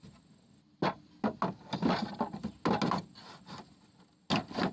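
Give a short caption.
Wood knocking and clattering.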